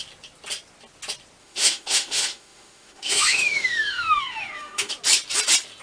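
Servos of a Hobbyzone Carbon Cub foam RC plane buzzing in short bursts as its control surfaces are worked from the transmitter, a few bursts a second near the end. Around the middle a whine falls steadily in pitch for about a second and a half.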